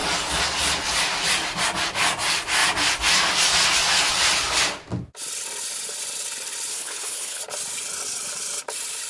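Coarse 40-grit sandpaper scrubbed by hand over the plastic floor of a kayak hull in quick back-and-forth strokes, scratching the surface up so glue will grip. A bit past halfway the sanding stops abruptly and a steady vacuum cleaner hiss takes over.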